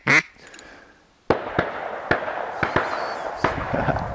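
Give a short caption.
Duck quacking close by in loud, quick series: six quacks, a pause with rustling.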